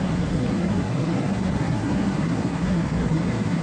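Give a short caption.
Roadtec cold planer (road-milling machine) working: its heavy diesel engine running hard with the grinding of the cutting drum, a loud steady din.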